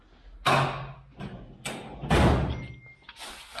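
A desk drawer being rummaged and pushed shut: several sharp knocks and thuds, the loudest and deepest a little past two seconds in.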